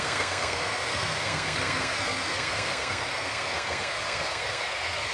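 OO gauge model Class 43 train running at speed on the track under DCC control: a steady hiss of the motor and wheels on the rails.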